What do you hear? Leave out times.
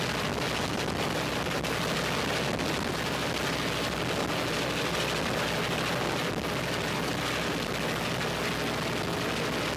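Left engine of an Ilyushin Il-14T, a Shvetsov ASh-82T fourteen-cylinder twin-row radial, running steadily at an even speed.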